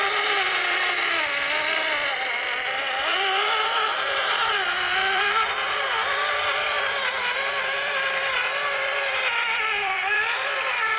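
Whine of a Tamiya High-Lift F-350 RC scale crawler's electric motor and gearbox, its pitch rising and falling again and again with the throttle as the truck drives.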